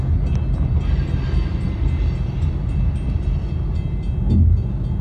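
Freight train's gondola cars rolling past a grade crossing, a steady low rumble of wheels on rail heard from inside a car, with one louder thump about four seconds in.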